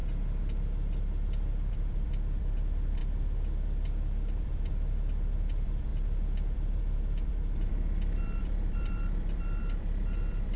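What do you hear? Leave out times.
Low, steady diesel rumble of heavy equipment working, a wheel loader and trucks.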